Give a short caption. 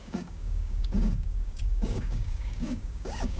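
Handling noise from a spring-loaded latch being fitted by hand to an outboard motor's top cowl.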